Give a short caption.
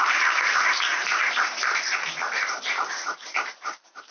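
Audience applauding: a dense burst of clapping that starts all at once.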